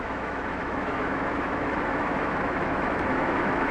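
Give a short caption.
Vertical boring mill running.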